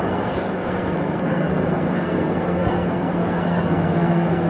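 Commuter train approaching from a distance, heard as a steady low engine hum over outdoor background noise.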